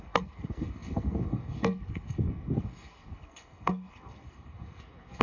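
Axe bucking a log: four chopping strikes into the wood about one and a half to two seconds apart, each a sharp crack with a brief ringing note.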